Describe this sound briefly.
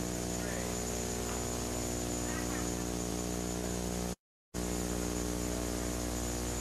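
Steady electrical mains hum with many overtones over a background hiss, the sound of an old broadcast recording with no program audio.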